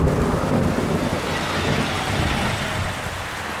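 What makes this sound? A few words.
thunderstorm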